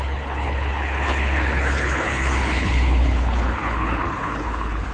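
A car passing by on the street, its traffic noise swelling to a peak about three seconds in and then fading, over a steady low rumble.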